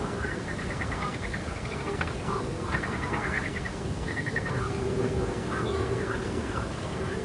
La Courneuve, France - Espaces Calmes - Parc Départemental Georges-Valbon